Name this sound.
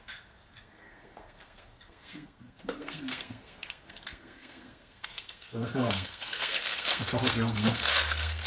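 plastic sheet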